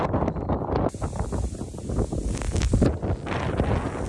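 Strong sandstorm wind blasting across a phone microphone: a loud, gusting rumble of wind noise.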